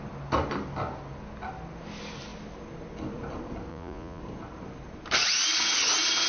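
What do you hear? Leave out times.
Cordless drill boring holes through a steel angle bar.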